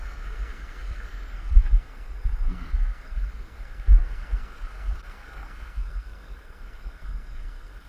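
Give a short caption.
Wind buffeting the microphone in irregular gusts, over a steady wash of small waves breaking against the rocks.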